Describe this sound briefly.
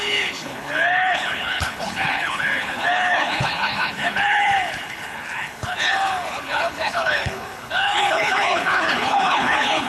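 Football players shouting short calls to each other across the pitch, with several sharp thuds of the ball being kicked.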